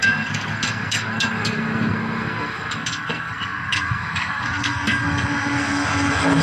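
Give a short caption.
Short metallic clinks and knocks of a steel tyre lever against a truck wheel's steel rim as the tyre bead is worked off, over a steady hum of passing road traffic.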